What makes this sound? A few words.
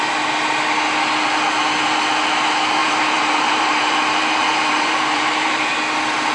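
heat gun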